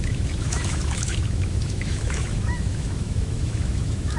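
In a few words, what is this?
waterfowl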